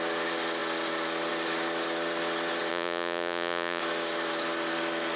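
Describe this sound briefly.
Snowmobile engine running steadily while towing a sleigh over snow.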